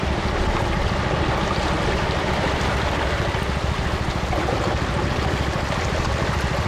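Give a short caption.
Shallow seawater washing and trickling over rocks at the water's edge.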